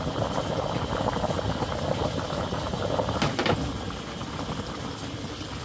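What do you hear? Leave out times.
Liquid boiling in a cooking pot.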